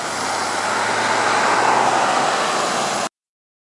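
Road traffic: the steady noise of cars and their tyres at an intersection, with a low engine hum, swelling as a vehicle passes and cutting off abruptly a little over three seconds in.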